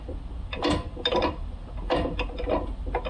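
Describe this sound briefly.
Light metallic clicks and taps, about eight at uneven intervals, each with a brief ring: a small hand tool and washer knocking against the metal parts as the washer is worked into the bore of the transmission detent casting.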